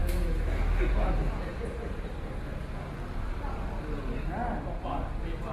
Nanfang-ao, Yilan county - In the temple
In the temple, 're Chatting while eating old people, Zoom H4n+ Soundman OKM II
Suao Township, 陽明巷39-43號, 7 November 2013